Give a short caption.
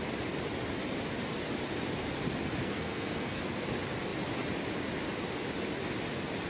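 Muddy floodwater rushing and churning over a concrete spillway: a loud, steady, even rush of water.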